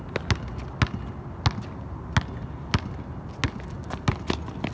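A basketball dribbled on an outdoor hard court: sharp single bounces a little over half a second apart, coming quicker and closer together from about three and a half seconds in.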